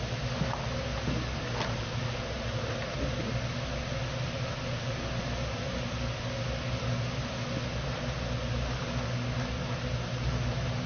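Restaurant kitchen ambience: a steady ventilation fan with a low hum, and a few sharp clicks and clinks, several close together near the end.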